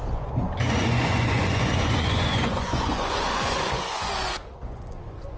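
Corded power drill spinning a hole saw through a metal boat hatch lid, cutting the hole for a flush latch, with a wavering squeal from the cut. It stops abruptly near the end.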